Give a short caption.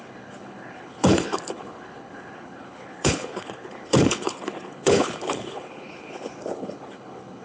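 A brick striking a Furby toy.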